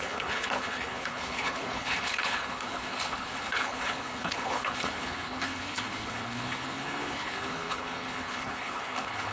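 A handful of sharp clicks and knocks as a plastic router and its cables are handled and the router is set down on a wooden table. In the second half a faint low drone slowly rises in pitch.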